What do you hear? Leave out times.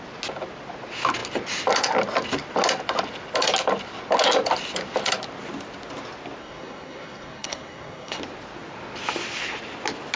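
Clicks and scrapes of a screwdriver and small steel parts being worked at the back of an AK-47 receiver while the wooden buttstock's screws are taken out.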